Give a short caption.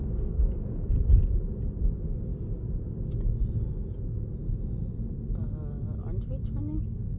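Steady low road and tyre rumble inside a moving Tesla's cabin, with a few faint knocks.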